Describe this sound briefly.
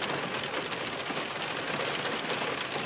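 Steady rain falling on a hard surface: an even, dense hiss of many small drops landing, unchanging throughout.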